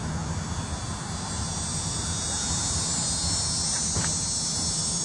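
Steady high-pitched chorus of insects, a little louder in the middle, over a low steady hum.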